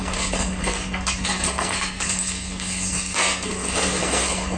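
Crinkling and crackling of small plastic snack packets being handled and torn open by hand, an irregular run of sharp crackles over a steady low hum.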